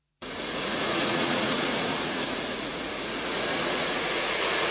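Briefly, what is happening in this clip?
Sea waves washing.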